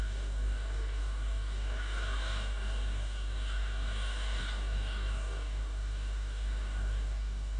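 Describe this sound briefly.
Viper 200 motorcycle riding slowly, heard on board: a steady low drone of engine and road.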